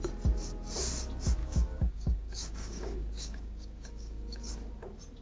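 Black felt-tip marker drawing quick short strokes on paper, very faint, about a dozen flicks that thin out after the middle.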